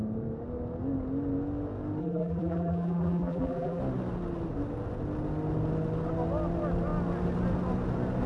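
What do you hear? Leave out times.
Porsche 911 GT3 flat-six engine pulling hard through several upshifts, its pitch rising and stepping down at each shift. At full speed on the straight, a loud rush of wind and road noise builds over the engine.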